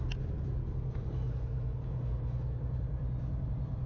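Semi-truck engine running, heard from inside the cab: a steady low drone, with one short sharp tick about a third of a second in.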